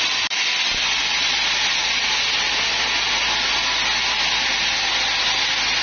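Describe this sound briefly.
Band sawmill running steadily, its blade cutting through a teak log, a dense unbroken machine noise.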